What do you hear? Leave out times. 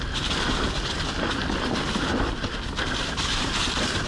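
Mountain bike clattering and rattling over rough trail, with wind rushing across a helmet camera's microphone.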